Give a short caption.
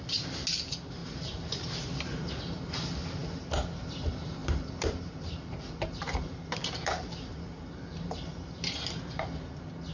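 Metal fork clinking and tapping against a ceramic bowl as it pierces and stirs marinated pork pieces to tenderize them. The taps are irregular.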